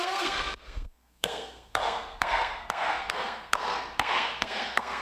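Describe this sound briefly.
Electric hand planer running as it cuts across a wooden board.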